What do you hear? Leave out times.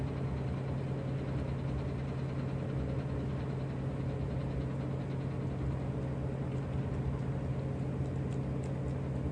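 Steady machine hum with a low droning tone.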